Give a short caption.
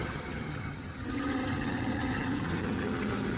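Caterpillar D6R XL bulldozer's diesel engine working hard as the blade pushes soil.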